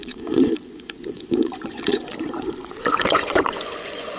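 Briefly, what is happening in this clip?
Water heard with the microphone underwater in the sea: a muffled low rush with many irregular clicks and crackles.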